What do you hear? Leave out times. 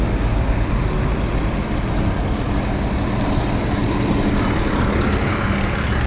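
Steady wind rumble on the microphone of a camera riding on a moving bicycle, mixed with road traffic noise.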